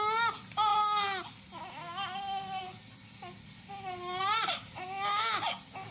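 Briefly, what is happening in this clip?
Newborn baby crying while being handled, in a string of about a dozen short wails that each rise and fall in pitch.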